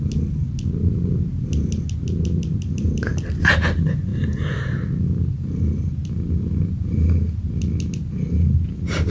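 Domestic cat purring steadily while its waxy ear is rubbed, with runs of small crackling clicks from the ear as it is handled. A louder brief rustle about four seconds in and again near the end.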